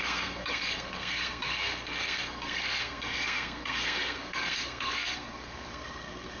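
Red pigment being ground on a slab with a glass muller: about ten gritty rubbing strokes, roughly two a second, the last ones scraped with a palette knife. The strokes stop about five and a half seconds in.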